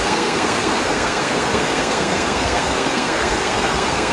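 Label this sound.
river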